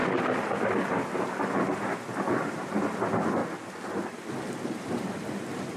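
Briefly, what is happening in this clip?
Thunder over steady rain.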